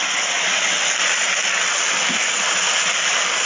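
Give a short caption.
Steady hiss of water spraying from a hose-end foam sprayer, lathering a horse's coat with soap.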